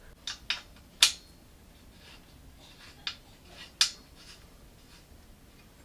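A handful of short, sharp metal clicks and clinks from the crib's wire mattress-support frame being handled, the loudest about a second in and another about four seconds in.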